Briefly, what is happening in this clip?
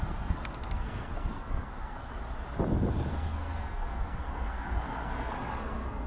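Steady rush of wind on the microphone and road noise from a bike being ridden along a street.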